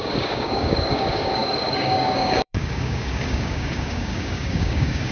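Street ambience dominated by a steady low rumble of vehicle traffic, with a thin steady high whistle in the first half. A brief dropout a little under two and a half seconds in.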